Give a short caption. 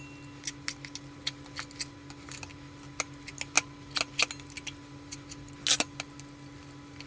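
Two metal forks shredding boiled chicken breast in a bowl: faint scattered clicks and scrapes of metal against the bowl, busier in the later part.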